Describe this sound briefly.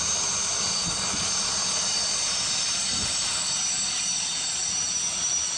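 Rhaetian Railway train hauled by a Ge 4/4 III electric locomotive passing on a curve, its steel wheels squealing with several high, steady tones over the rolling rail noise.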